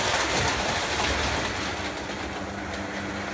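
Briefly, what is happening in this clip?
Prewar Lionel O gauge electric-type toy locomotive running on tinplate track while hauling freight cars. It makes a steady mechanical running noise with scattered clicks from the wheels on the rails.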